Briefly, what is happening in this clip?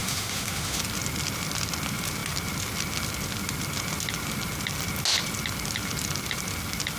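Paper pages of a book burning down in a small metal box: a steady low hiss of fire with sharp, irregular crackles and pops.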